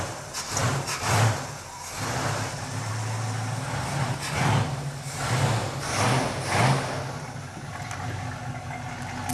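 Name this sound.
car engine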